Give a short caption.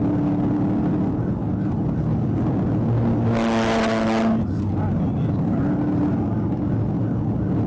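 Police patrol car's siren over loud engine and road noise heard inside the cruiser at about 80 mph.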